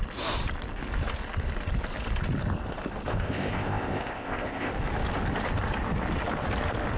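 Mountain bike riding down a rough dirt trail: rumble of tyres and rattling of the bike, with wind buffeting the microphone. A brief hiss about half a second in.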